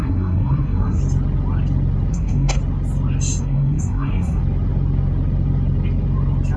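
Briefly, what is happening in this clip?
A steady low hum throughout, with faint, indistinct speech in the background now and then.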